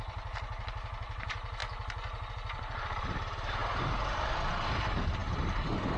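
Honda Foreman 520 ATV's single-cylinder engine idling with an even, rapid low pulse, a few light clicks near the start. It then picks up and gets louder over the second half as the ATV sets off.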